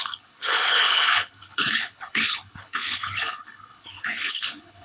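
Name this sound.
noodle slurping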